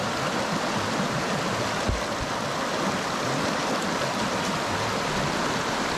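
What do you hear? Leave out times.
Shallow rocky stream rushing steadily through riffles.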